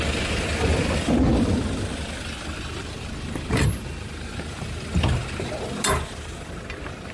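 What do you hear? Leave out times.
Hyundai Porter's 2.5-litre diesel engine idling steadily, with a series of sharp knocks and clunks over it.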